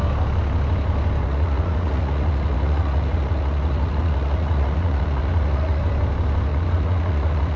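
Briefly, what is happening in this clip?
Steady low rumble of a moving tour bus, with the even noise of downtown street traffic around it.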